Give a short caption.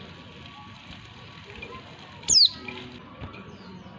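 Female white-eye (pleci) calling.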